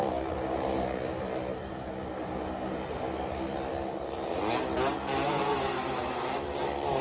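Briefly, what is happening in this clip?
Motorcycle and car engines revving without a break as they ride round the wall of a well-of-death drum. The pitch rises and falls as they circle.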